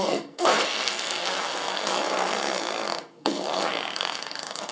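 Fart noises: a short pitched one, then a long hissing one of about two and a half seconds, then another of about a second and a half that ends in a sputter.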